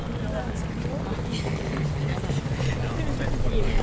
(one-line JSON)
{"title": "Calle Francisco Tomás y Valiente, Madrid, España - Francisco Tomás y Valiente Street", "date": "2018-12-10 10:25:00", "description": "The Street has two roads. In the center there are trees and stone benches. I sit down on one bench and switch on the microphone. People moves around me. It can be heard steps and conversations. Men and women voices. One bicycle pass. There are two girls speaking English. Someone coughs. One man is dragging a trolley in the way to the station. Another bicycle: this time the wheels sound can be heard. Someone dragging other trolley. Steps of rubber boots.\nRecorded with a Zoom H4n", "latitude": "40.54", "longitude": "-3.70", "altitude": "728", "timezone": "Europe/Madrid"}